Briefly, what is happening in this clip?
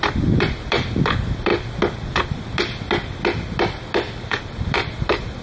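Hatchet blade chopping into a thin wooden slat held upright on a stump, hewing it down.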